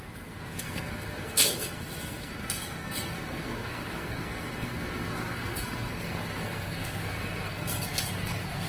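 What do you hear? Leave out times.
A steady low mechanical hum broken by a few sharp knocks.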